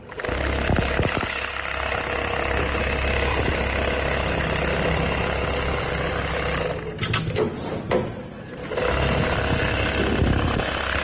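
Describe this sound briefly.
FOXSEW FX25090 CNC programmable pattern sewing machine stitching steadily.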